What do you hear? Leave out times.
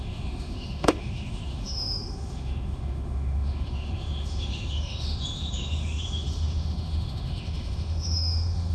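Birds chirping over a low steady hum, with four sharp clicks spread through.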